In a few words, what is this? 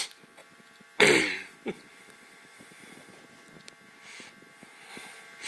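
electrical hum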